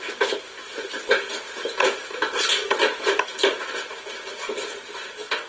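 Footsteps of two people walking on a hard floor: an irregular run of short steps and scuffs, roughly two a second.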